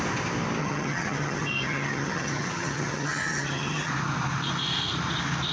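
A flock of birds calling: a few short calls about 1.5 s in, a louder one around the middle and several near the end, over a steady low hum.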